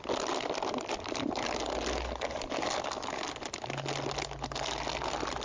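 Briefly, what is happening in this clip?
A heavy-duty plastic brining bag crinkling and crackling without a break as hands press and squeeze it around a turkey in brine, working the air out.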